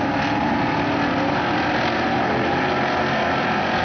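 Several dirt-track race car engines running at speed around the oval: a steady, dense drone of overlapping engine notes.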